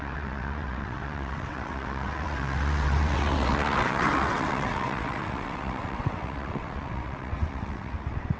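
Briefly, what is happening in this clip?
Road traffic on a wet city street.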